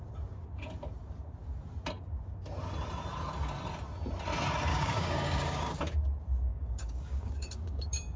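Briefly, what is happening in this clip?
Scattered sharp metallic clinks and taps of hand tools on a vehicle's underside, over a steady low rumble.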